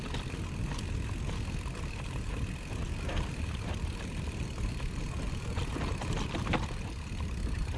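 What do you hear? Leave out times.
Wind rumbling over the camera microphone as an electric mountain bike rolls downhill on a dirt and grass singletrack, with tyre noise and the bike's rattles.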